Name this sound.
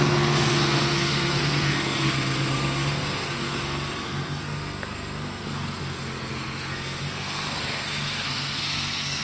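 engine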